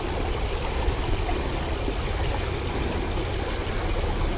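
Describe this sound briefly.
Steady outdoor background noise: an even low rumble with a faint, steady high-pitched tone above it and no distinct events.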